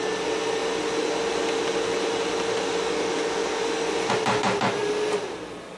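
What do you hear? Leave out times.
Chauvet Intimidator light fixture running with a steady hum.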